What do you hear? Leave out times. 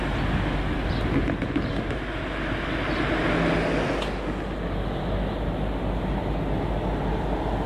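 Forklift engine running steadily while it lifts pallets out of a sliding-wall freight wagon, with a few light knocks of the load being handled.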